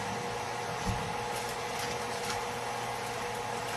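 Steady hum of a kitchen appliance motor over the faint hiss of diced potatoes frying slowly in a skillet, with one soft knock about a second in.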